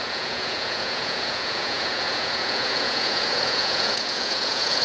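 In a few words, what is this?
model train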